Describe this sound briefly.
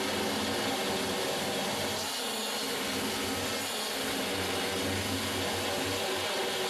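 Ryobi cordless drill spinning a rasp bit in the deadbolt hole of a security screen door frame, grinding away the hole's bottom edge where the bolt rubs.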